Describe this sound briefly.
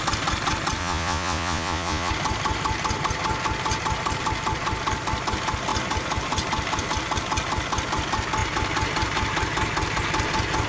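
Engine of a homemade farm tractor running steadily at idle with a rapid, even knocking beat.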